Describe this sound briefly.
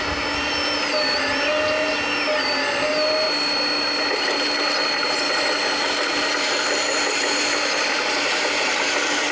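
Scale RC construction machines running: a continuous fast mechanical rattle with electric motor and pump whines, some held steady and some gliding up and down in pitch as the machines change speed.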